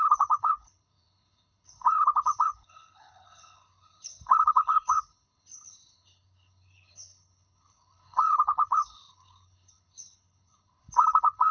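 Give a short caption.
Zebra dove cooing.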